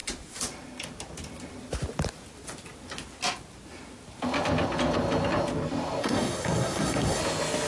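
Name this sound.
DVD tray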